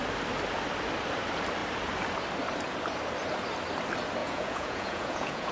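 Steady rush of flowing hot-spring water, with a few faint small pops.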